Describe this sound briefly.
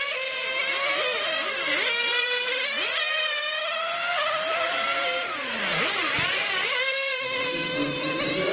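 Several combustion-engined radio-controlled racing cars lapping a circuit, their small two-stroke engines overlapping in a high-pitched whine that constantly rises and falls as the cars accelerate down the straights and back off into the corners.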